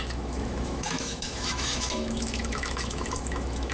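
Broth dripping and splashing back into a stainless stockpot as a wire spider strainer lifts cooked vegetables out, with a few sharp clicks of the metal strainer against the pot and plate. A steady low hum runs underneath.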